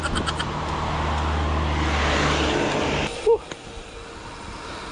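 A motor vehicle passing on the road: a steady low engine hum with tyre noise that swells to its loudest about two seconds in, then drops away abruptly just after three seconds.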